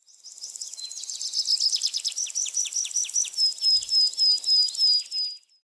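A bird chirping: a run of quick, high chirps that starts faint, grows louder, and settles into a steady string of about three notes a second before stopping near the end.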